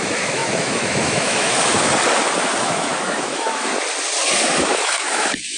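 Small waves washing and breaking around the legs in shallow surf, a steady rush of foamy water that swells about one and a half seconds in, with a couple of short knocks near the end.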